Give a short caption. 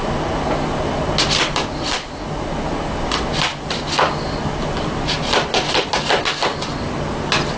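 A deck of message cards being shuffled by hand.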